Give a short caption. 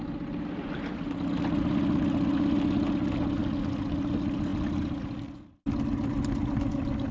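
Outboard motor on a small fibreglass fishing boat running at a steady hum.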